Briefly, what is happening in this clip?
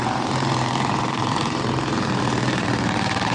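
MTU 2000-series V8 common-rail diesel in a Peterbilt pulling truck running hard under load as it drags the pulling sled, with a steady droning note.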